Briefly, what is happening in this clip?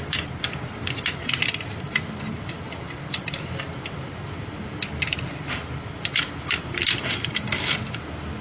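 Small toy vehicles being handled: scattered light clicks and clinks of hard toy parts knocking together, thicker in two short clusters, over a faint low hum.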